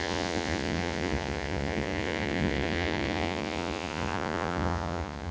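Sea surf washing onto the beach, with wind rumbling on the microphone.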